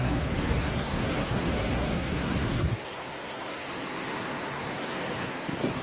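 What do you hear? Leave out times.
Heavy rain falling in a strong wind: a steady dense hiss of rain.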